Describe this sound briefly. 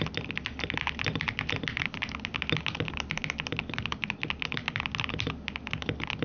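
Fast, continuous typing on a KBD67 Lite R3 mechanical keyboard fitted with lubed linear switches, Tecsee Carrots and C3 Tangerines in turn.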